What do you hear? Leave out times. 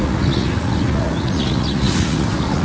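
Outdoor ambience: small birds chirping faintly and often over a steady low rumble.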